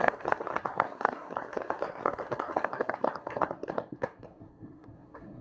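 Audience applauding, a dense patter of hand claps that thins out and dies away about four seconds in.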